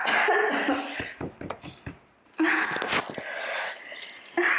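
Heavy gasps and hissing breaths from a person suffering the burn of an extremely hot chili chip, with a quick run of small clicks between them.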